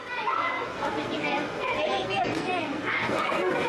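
Children's voices talking and calling out, fairly faint, over steady background noise.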